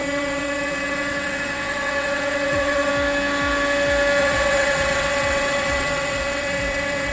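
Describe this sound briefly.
Nitro RC helicopter's glow engine and rotor whining steadily in flight. The sound grows gradually louder as the helicopter comes close.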